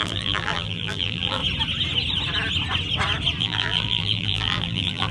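A large flock of ducklings peeping all together in a continuous high chatter, with scattered calls from adult ducks over it.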